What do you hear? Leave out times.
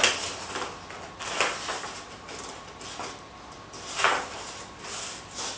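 Paper rustling as book pages are leafed through and handled.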